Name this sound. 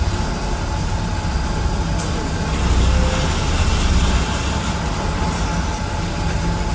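bus engine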